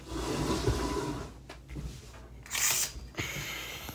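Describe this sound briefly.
Handling noise from a hand-held phone being carried: fingers and clothing rubbing on the microphone in several short rustling scrapes.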